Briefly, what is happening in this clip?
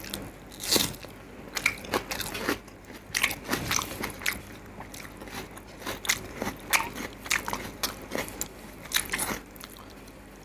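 Close-miked chewing and lip-smacking of a person eating rice and fish curry by hand, a dense run of sharp, irregular wet mouth clicks, with fingers mixing rice on the plate.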